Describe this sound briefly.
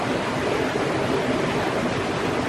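Shallow rainforest stream running steadily over rocks.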